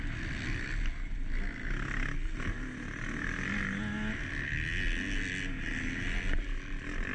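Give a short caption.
KTM SX 150 two-stroke single-cylinder engine racing on a dirt track, revving up and dropping back again and again as the rider shifts and throttles through the track.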